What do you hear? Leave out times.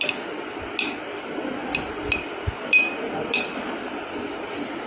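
A spoon repeatedly striking the inside of a tall drinking glass as boiled vermicelli is pushed down into it.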